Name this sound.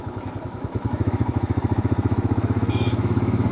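motorcycle engine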